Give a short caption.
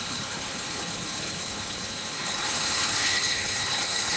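Airbus A320 jet engines on the landing roll-out: a loud, steady rush with a high whine.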